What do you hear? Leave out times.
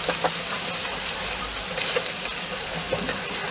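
Chicken pieces with chopped tomato and spice powders sizzling in oil in a nonstick frying pan as a silicone spatula stirs them. A steady sizzle runs throughout, with many small clicks and scrapes of the spatula through the food.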